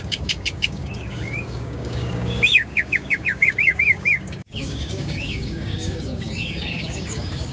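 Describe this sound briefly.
Caged songbirds chirping and singing in short, rapid trills and rattling note runs, over a steady low background rumble.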